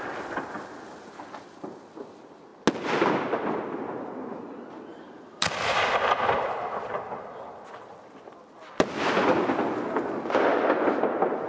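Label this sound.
fireworks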